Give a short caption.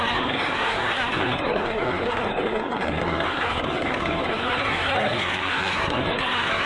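Loud rushing of air and motor noise picked up by a camera riding on a radio-controlled model airplane in flight.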